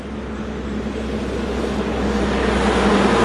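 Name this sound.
traffic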